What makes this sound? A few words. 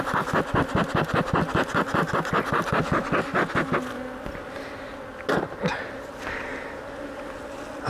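honey bee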